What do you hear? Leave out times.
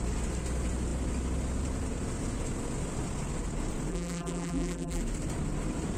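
Coach bus engine and road noise heard from inside the moving bus's cabin: a steady low drone with tyre and wind rush.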